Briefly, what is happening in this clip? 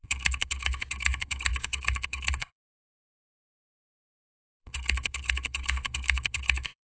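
Typing on a computer keyboard.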